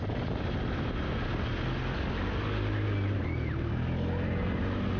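Four-wheeler ATV engine running under load as the quad drives through shallow water, with the wheels churning and splashing water. The engine picks up a little about halfway through.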